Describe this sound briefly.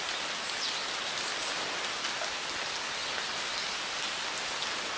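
Steady rain falling and pattering on surfaces, an even hiss with scattered drop ticks. A few faint, high bird chirps break through now and then.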